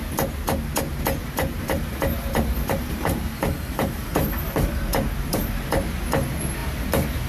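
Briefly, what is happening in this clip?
Meat cleaver chopping roast meat on a chopping block.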